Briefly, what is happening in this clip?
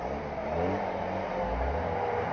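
UAZ-469 off-roader's engine revving up and down under load as it claws up a muddy slope, its pitch rising and falling several times.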